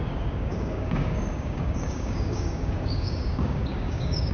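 A basketball thudding on the indoor court floor about three times, with short high squeaks between the bounces.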